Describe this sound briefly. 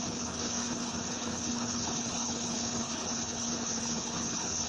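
Hyundai crawler excavator's diesel engine running steadily under load.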